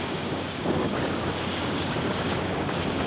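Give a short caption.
Wind buffeting the microphone over the rush of rough sea breaking against a fishing boat's hull, with a steady low engine hum underneath.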